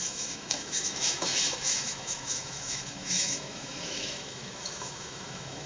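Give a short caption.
Hands rolling sticky sweet adzuki bean paste (anko) into balls between starch-dusted palms: runs of quick rubbing strokes.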